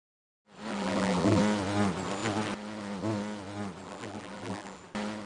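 A buzzing like a flying insect, a low hum whose pitch wavers up and down. It starts about half a second in and cuts off just before the end, with a brief break shortly before it stops.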